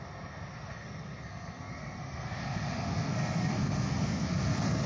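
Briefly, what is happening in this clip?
Airbus A330 twin jet engines during landing rollout.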